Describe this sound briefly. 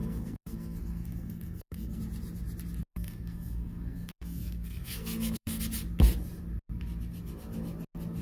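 Green colouring pencil shading back and forth on paper: a steady scratchy rubbing over a low hum.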